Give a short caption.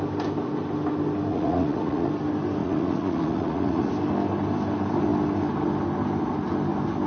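Beko WMN 6510 N front-loading washing machine running a 90 °C cotton programme.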